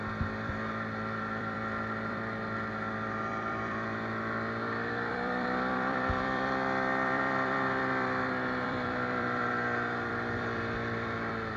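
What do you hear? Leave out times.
ATV engine under way on a dirt track.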